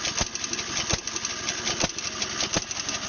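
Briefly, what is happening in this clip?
Ideal Model R single-cylinder, air-cooled hit-and-miss engine from the 1920s running on its stand.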